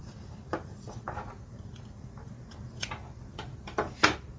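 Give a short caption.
Handling noise of the LED pedal light modules and their magnetic charging cables.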